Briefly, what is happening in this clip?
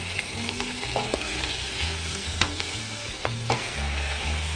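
Cubes of pork sizzling as they are dropped with tongs into hot oil and butter in a stainless steel stew pot, being seared.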